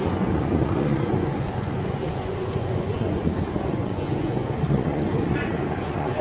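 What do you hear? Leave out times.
Open-air ambience: a steady low rumble with faint, indistinct voices of people nearby.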